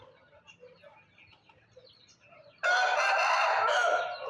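Black Aseel rooster crowing once, loudly, starting about three seconds in and trailing off near the end, after a few faint soft clucks and chirps.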